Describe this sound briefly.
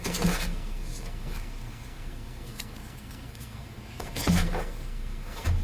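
Trading cards and packs being handled on a tabletop.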